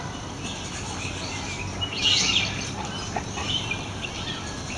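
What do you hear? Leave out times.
A mixed flock of birds calling and chirping, with many overlapping short calls.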